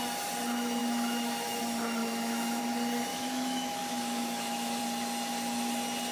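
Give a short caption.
Electric random orbital sander sanding a wooden tabletop, with a Festool dust extractor drawing dust through its hose.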